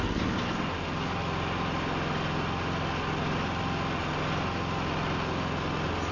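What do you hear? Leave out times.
Yamaha EF4500iSE generator's engine running smoothly now that the rough running is cured.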